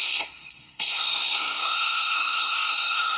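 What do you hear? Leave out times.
Air drill spinning a stud cleaner over the wheel studs of a semi truck's front hub, scouring the rust off the threads.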